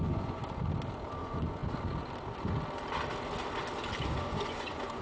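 Rear-loading garbage truck running steadily with its tailgate raised as it dumps its load, with wind buffeting the microphone in low thumps. A single sharp knock about three seconds in.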